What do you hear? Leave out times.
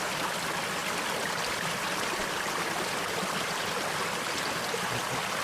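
Gentle forest stream flowing steadily: an even, unbroken rush of running water.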